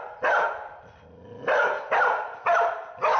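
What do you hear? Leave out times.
Young red-nose pit bull barking over and over at a green iguana, the territorial barking of a guard dog at an intruder.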